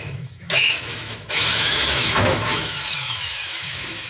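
Handheld power drill boring into the sheet metal of a car's front wing, making holes for the bolt-on fixings. There is a short run just after the start and a brief one about a second in, then a longer run of about three seconds that slowly fades as the motor winds down with a falling whine.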